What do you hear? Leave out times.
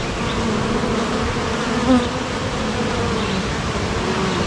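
Honeybees buzzing around their hive: a steady, many-voiced hum.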